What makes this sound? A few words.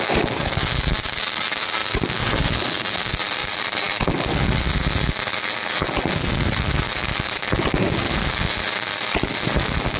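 firework cake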